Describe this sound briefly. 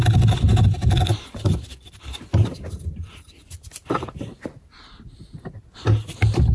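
Hand chisel paring wood across the bottom of a cross halving joint trench: a run of irregular scraping, slicing strokes.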